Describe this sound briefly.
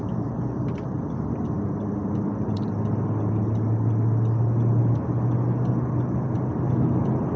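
Perodua Axia driving on a town road, its steady road and engine noise heard from inside the car.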